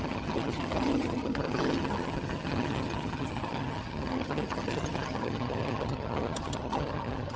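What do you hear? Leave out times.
Mountain bike descending a rocky dirt trail: tyres rolling over dirt and stones, with frequent knocks and rattles from the bike over the bumps and wind buffeting the microphone.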